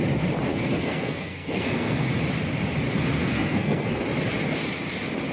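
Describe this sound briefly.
Train running through the station on the rails, with clickety-clack and a steady high-pitched wheel squeal throughout.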